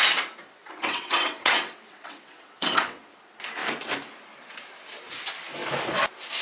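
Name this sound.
dishes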